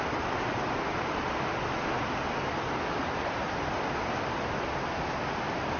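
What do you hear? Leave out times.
Steady rushing of a shallow mountain river flowing over rocks, an even hiss with no breaks.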